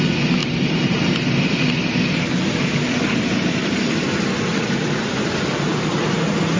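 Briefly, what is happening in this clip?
Diesel engine of a self-propelled slurry tanker with a soil injector, running steadily under load as it drives past.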